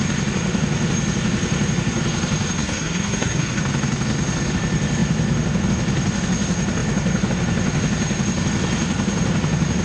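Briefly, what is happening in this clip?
RAF Boeing CH-47 Chinook helicopter running on the ground with both rotors turning: a steady rapid rotor beat under the steady high whine of its twin turboshaft engines.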